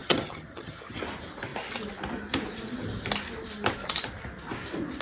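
Close-miked eating sounds: chewing, lip smacks and wet clicking mouth noises, with rice and curry being squished and mixed by hand, in a scatter of short irregular clicks.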